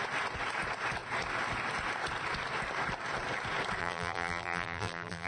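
Large audience applauding, a dense steady clapping that thins out near the end.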